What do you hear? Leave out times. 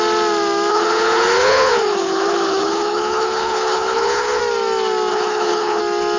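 Racing quadcopter's brushless motors and propellers whining steadily.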